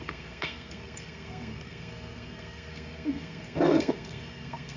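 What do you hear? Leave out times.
Close-up eating sounds: chewing and swallowing, with chopsticks clicking against ceramic bowls and a scatter of sharp knocks.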